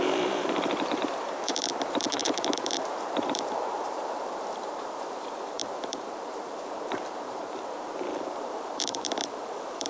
trees rubbing to each other in a wind. close up recording
Lithuania, March 2018